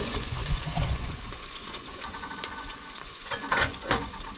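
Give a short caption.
Chopped vegetables sizzling in hot oil in a large aluminium pot, stirred with a wooden spoon that knocks against the pot now and then.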